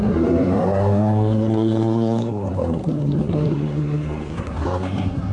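A car engine passing by, its note swelling to a peak about one and a half seconds in and then fading, followed by a lower, steadier engine hum.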